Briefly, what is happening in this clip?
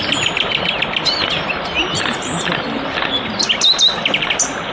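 Small birds chirping and calling, with quick runs of rapidly repeated chirps, over a steady hiss of flowing water.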